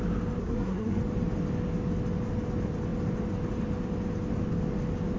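Steady low mechanical hum of a kitchen, with a thin constant tone, under quiet stirring of mushrooms in a frying pan with a wooden spatula.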